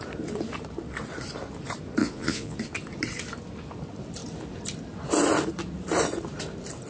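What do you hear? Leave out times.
Close-up eating sounds of Maggi masala noodles: wet chewing and mouth clicks, broken by about five short loud slurps as forkfuls of noodles are drawn into the mouth.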